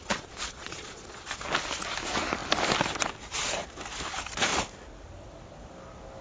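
Decades-old newspaper pages rustling and crinkling as they are handled and turned, in quick irregular runs of crackling that stop a little over halfway through.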